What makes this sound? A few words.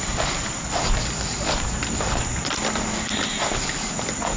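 footsteps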